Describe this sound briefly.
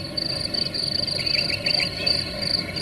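Crickets chirping: a steady, high, evenly pulsing trill.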